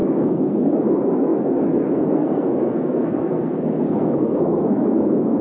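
Steady, dull roar of ocean surf, even and unbroken, with most of its weight low and little hiss on top.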